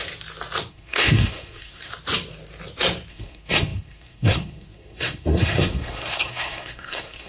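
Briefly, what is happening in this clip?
Hands kneading and pressing floam slime packed with foam beads and glitter, giving a dense run of crackling clicks and pops.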